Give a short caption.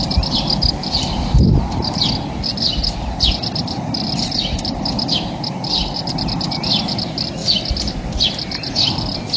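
Crickets chirping in fast pulsed trills, one train after another, over a low background rumble.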